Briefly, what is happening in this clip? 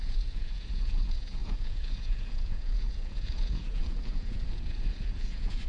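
Wind buffeting the microphone of a camera on a moving bicycle, a steady low rumble, with the hiss of the tyres rolling over packed snow.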